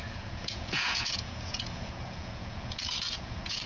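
Plastic Lego pieces being handled, scraping and rattling in a few short bursts about a second in and again near the end, over a steady low hum.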